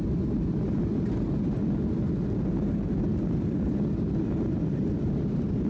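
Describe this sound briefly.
Cabin noise of a Boeing 737-800 landing.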